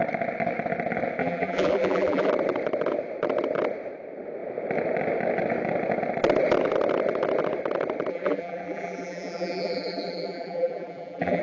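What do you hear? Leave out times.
Fireworks display: aerial shells bursting with sharp bangs and crackling over a steady rushing noise, with a few short falling whistles.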